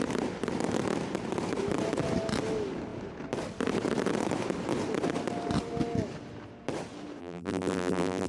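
Fireworks display: a dense barrage of shell bursts and rapid crackling. The barrage eases off briefly about three seconds in and again about six and a half seconds in, then picks up again each time.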